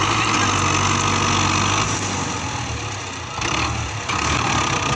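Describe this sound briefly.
Belarus 510 tractor's diesel engine working under load to pull a heavily loaded trolley stuck in mud.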